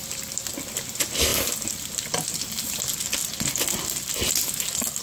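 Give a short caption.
Daechang (beef large intestine) with mushrooms and onion frying on a tabletop grill plate: a steady, fine-crackling sizzle of the meat cooking in its rendered fat.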